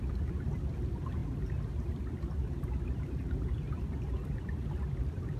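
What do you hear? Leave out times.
Shallow woodland stream trickling, a faint steady rush of water with small scattered splashy ticks.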